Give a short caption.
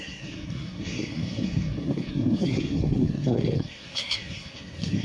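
Red-billed gulls calling, many short calls following and overlapping one another.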